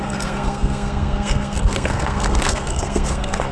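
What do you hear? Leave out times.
A steady motor hum on one low pitch with a few overtones, with scattered light clicks and knocks over it.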